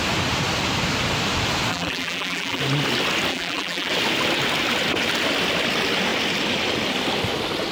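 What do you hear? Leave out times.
Mountain stream rushing steadily.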